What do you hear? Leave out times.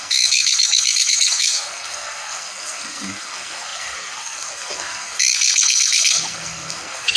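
Baby sun conure chick giving its food-begging calls while being hand-fed.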